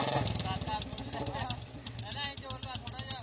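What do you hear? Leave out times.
Motorcycle engines running and revving, with people shouting over them.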